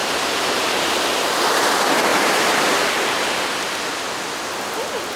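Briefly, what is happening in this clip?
Ocean surf breaking on a sandy beach: a steady wash of waves.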